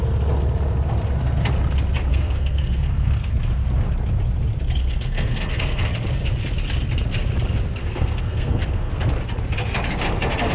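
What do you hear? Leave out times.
Motorbike running across a suspension footbridge's slatted deck, with a steady low rumble and a continuous clatter and rattle of the deck under the wheels.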